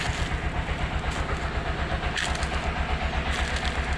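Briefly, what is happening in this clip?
Single-cylinder dompeng diesel water-pump engines running steadily somewhere off in the fields, a low drone with a rapid, even beat, pumping water to irrigate rice paddies in the dry season. A few faint, sharp snaps of dry bamboo litter are heard now and then.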